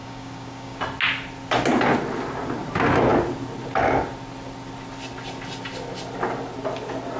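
Pool cue tip striking the cue ball with a sharp click, then about a second later a clack as the cue ball hits an object ball. The ball drops into a pocket and rumbles and thuds several times as it rolls down through the table's ball-return channel. Light ticks follow, and another sharp click comes near the end.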